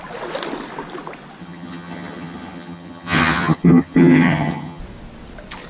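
Small trout stream running in a low, steady rush, broken about three seconds in by a short, loud burst of noise in three quick parts, the last fading out over half a second.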